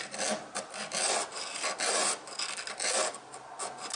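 Round chainsaw file rasping through a saw-chain cutter tooth in about five strokes, roughly one a second. The file is too small for the chain, so it cuts too deep into the tooth.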